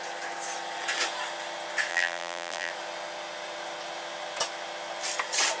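Microwave oven running with a steady hum, with a loud click right at the start and a few short sharp clicks and crackles scattered through, a cigarette lighter heating inside it.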